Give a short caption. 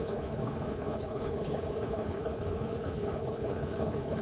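Steady low machine-like drone with a faint steady hum under it, and a few short, thin, high chirps from a bird scattered through it, one of them longer.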